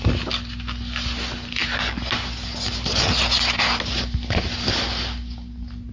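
Paper pages of a picture book being turned by hand: rustling, with several sharp snaps of paper. The rustling is thickest about three to five seconds in, then dies away.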